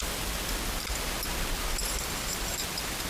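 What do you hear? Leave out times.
A few faint, sparse clicks and ticks from a fishing rod and reel being handled during casting and retrieving, over a low rumble of wind on the microphone.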